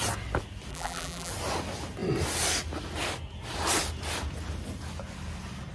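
Rustling and scraping handling noises, about half a dozen short bursts, as a person shifts around crouched close by: clothing brushing and things being moved.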